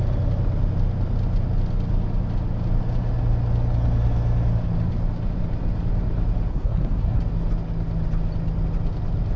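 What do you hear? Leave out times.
Peterbilt 379's diesel engine running steadily in the cab while the truck rolls in slow traffic, with tyre and road noise.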